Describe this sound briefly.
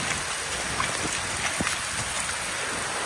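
Heavy rain pouring down onto a flooded road with the floodwater rushing over it: a steady, dense hiss that keeps one level throughout.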